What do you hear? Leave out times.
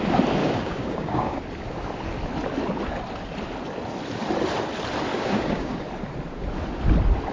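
Choppy sea splashing and slapping around a sea kayak being paddled hard through rough water, with swells of louder water noise.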